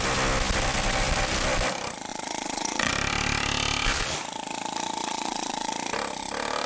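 Pneumatic air hammer rattling continuously against a steel lower control arm, driving out the old pressed-in bushings. Its tone changes a few times as the bit is worked.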